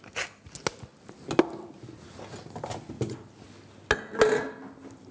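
Kitchen handling sounds while batter is made: a pepper mill grinding at first, then a spoon clicking and knocking against a steel mixing bowl and a flour tub, with soft scraping. The sharpest knocks come about one and a half and four seconds in.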